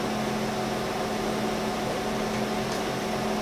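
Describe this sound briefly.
Steady electrical or mechanical hum made of several fixed tones over a faint hiss: the room tone of a lecture room.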